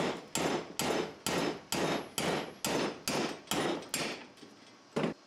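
Hammer blows on a bent sheet-steel mower part clamped in a bench vise, beating it back into line. Sharp metallic strikes come at a steady pace of about two a second, each ringing briefly, then a short pause and one last blow near the end.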